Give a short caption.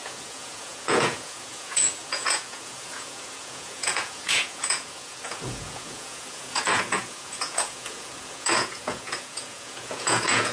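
Small ceramic dishes, lids and spoons clinking and knocking against one another and the counter: a string of sharp, irregular clicks and taps.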